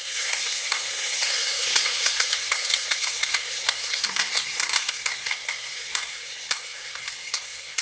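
Ground masala paste sizzling and crackling as it drops into hot ghee in an aluminium pressure cooker, with a spoon clicking and scraping against the steel mixer-grinder jar. The sizzle builds about half a second in and slowly dies down.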